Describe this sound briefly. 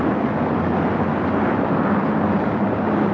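Heavy rain falling steadily, a dense even hiss.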